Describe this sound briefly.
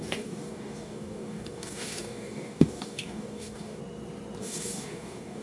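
Shrink-wrapped vinyl LP jackets being handled and flipped forward in a standing stack.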